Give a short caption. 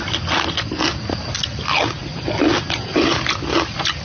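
A person chewing and biting cold spicy chicken feet with the mouth close to the microphone.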